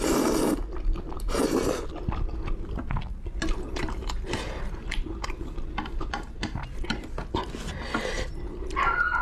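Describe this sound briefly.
Close-miked eating of saucy noodles: a series of loud, wet slurps as strands are sucked up from the chopsticks, about seven in all, with wet chewing and smacking between them.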